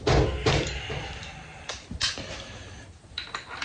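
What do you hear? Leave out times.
Hand tools and sockets clinking and knocking while someone rummages through a metal tool chest, with a handful of sharp knocks among softer rattles.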